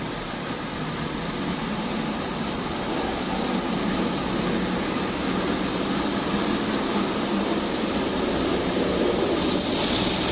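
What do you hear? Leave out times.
Automatic car wash running over the car, heard from inside the cabin: a steady machine hum with water spraying against the windshield.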